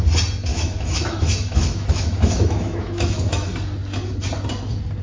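Light regular ticking, about three clicks a second, over a steady low mains hum, from the home-made egg turner driven by a small grill rotisserie motor while a hand works on its frame.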